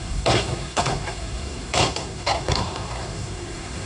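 Metal ladle clinking against the rim and side of a steel stockpot of boiling soup while foam is skimmed off: about six sharp clinks, the loudest near half a second and two seconds in.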